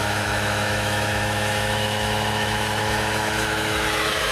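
Paramotor trike engine running at takeoff power as the machine lifts off and climbs, a steady drone whose pitch shifts slightly near the end.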